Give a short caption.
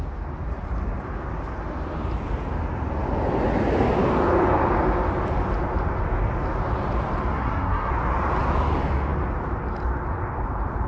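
Wind rumbling on the microphone outdoors, with several slow swells of rushing noise.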